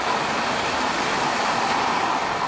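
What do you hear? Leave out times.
Slow city street traffic: engines of a truck and vans running as they creep past, over the general hum of the street.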